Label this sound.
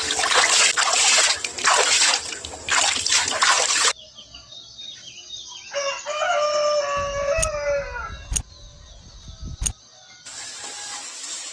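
rooster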